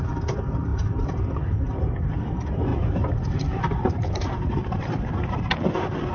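Bicycle riding along a paved path: a steady low rumble of wind and tyres, with scattered faint clicks.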